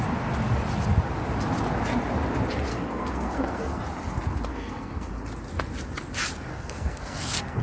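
Outdoor background with a steady low rumble and a few brief rustles and clicks scattered through, more of them in the second half.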